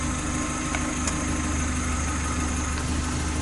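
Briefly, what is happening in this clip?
Vehicle engine idling steadily, a low hum.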